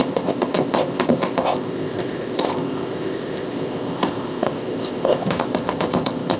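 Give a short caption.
Chef's knife chopping cherry tomatoes and green onions on a hard cutting board.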